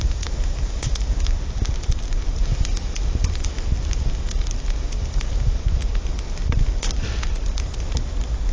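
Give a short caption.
Wood fire crackling: irregular sharp pops and snaps over a steady hiss, with a low rumble underneath.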